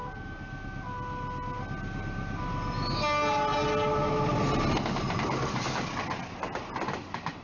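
CC 206 diesel-electric locomotive's horn sounding in alternating short two-note toots as it approaches, then a louder sustained chord about two and a half seconds in as it comes close. The horn gives way to the rumble and clatter of wheels over rail joints as the locomotive and its cars pass.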